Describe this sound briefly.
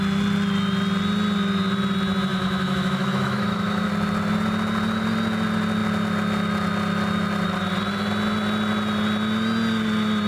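Brushless motors and propellers of an SK450 dead-cat quadcopter in flight, heard close up from its onboard camera: a loud, steady multi-tone hum and whine whose pitch wavers slightly up and down as the throttle changes.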